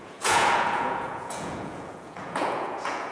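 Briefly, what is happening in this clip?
Badminton rally: a racket strikes the shuttlecock several times, each a sharp knock that echoes around the gym hall.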